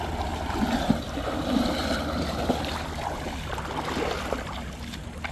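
Rushing river water, a steady noise that eases a little near the end.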